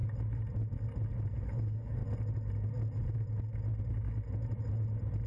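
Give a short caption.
Steady, loud low rumble of wind buffeting and road vibration picked up through a handlebar-mounted GoPro camera in its housing as the bicycle rolls along a paved path.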